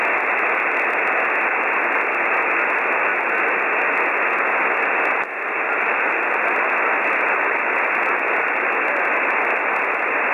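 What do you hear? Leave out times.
Steady hiss of shortwave band noise from a WebSDR receiver tuned to 7150 kHz in the 40 m band.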